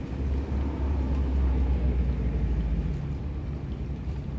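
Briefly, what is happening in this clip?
Water sloshing and splashing, with a few louder splashes, over a steady low rumble.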